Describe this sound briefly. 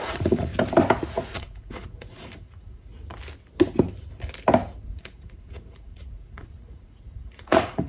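Paperback manga volumes being handled on a bookshelf: pulled out as a stack, slid and pushed back into a row, giving irregular paper rubbing, scraping and light knocks of books against each other and the shelf.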